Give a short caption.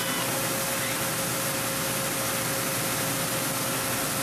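OKK VP600 five-axis vertical machining center running, its spindle head and trunnion table moving.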